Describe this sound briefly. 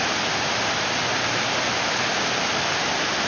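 Creek water spilling over low rock-ledge cascades: a steady rushing hiss.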